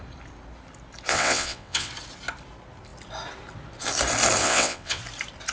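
A person slurping noodles out of spicy broth, twice: a short slurp about a second in and a longer one about four seconds in, with a few faint clicks in between.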